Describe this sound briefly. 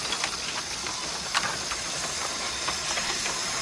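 Tinkerbell miniature steam locomotives hissing steam steadily, with scattered sharp clicks.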